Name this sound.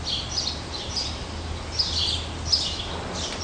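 bird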